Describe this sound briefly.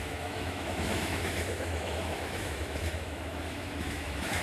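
Freight train of autorack cars rolling past: a steady rumble of steel wheels on rail with repeated clickety-clack over the joints.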